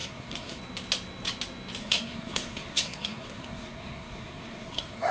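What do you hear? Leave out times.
Three-week-old golden retriever puppies squealing.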